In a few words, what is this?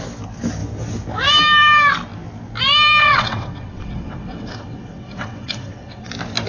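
kitten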